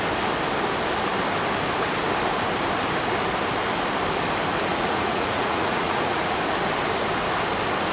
五峰旗瀑布, 礁溪鄉大忠村, Yilan County - waterfall
Waterfalls and rivers
Zoom H2n MS+ XY
7 December 2016, 09:30